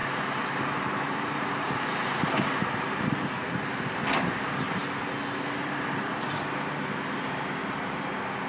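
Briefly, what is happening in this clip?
Volvo EC290B long-reach excavator's diesel engine running steadily as the boom and bucket work, with a few sharp knocks.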